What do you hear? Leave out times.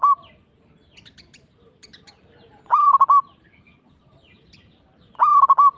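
Zebra dove (perkutut) cooing.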